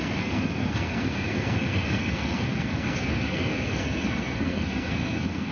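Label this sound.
train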